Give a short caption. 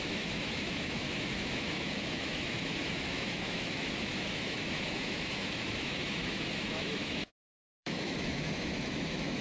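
Steady rushing of a cold lahar, a fast volcanic mudflow of water, sand and debris, pouring down the river channel.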